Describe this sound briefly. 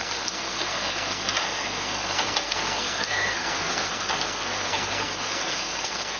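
GFZ-4 vial filling, stoppering and crimping machine running: a steady busy clatter of small ticks from the vials and moving parts, over a constant high hiss and a low hum that comes and goes.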